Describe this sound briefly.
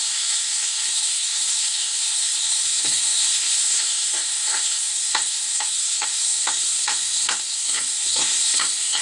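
Chopped onions, tomatoes and peppers sizzling in hot oil in a wok, with a metal spatula repeatedly scraping and tapping the pan as they are stirred.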